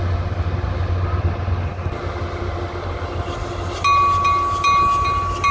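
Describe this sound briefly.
Caltrain commuter train starting to pull out of the station with a low, steady rumble.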